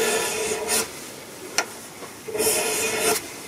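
Hand file rasping across a brass nut blank clamped in a vise: two strokes about a second long each, with a light tick or two between them.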